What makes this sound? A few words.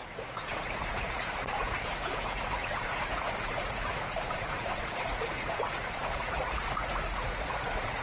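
stream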